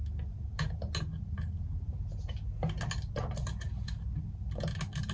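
Small irregular metal clicks and light scraping as a lock pick and tension wrench work the wafers in the keyway of a vintage Yale wafer padlock.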